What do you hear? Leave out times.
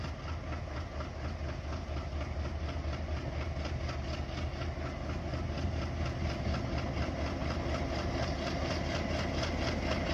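WDM-3A diesel-electric locomotive's ALCO V16 engine rumbling at low speed as it draws a long freight train in, growing steadily louder as it nears.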